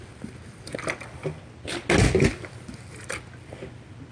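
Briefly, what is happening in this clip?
Water bottle repeatedly flipped and landing on a bed.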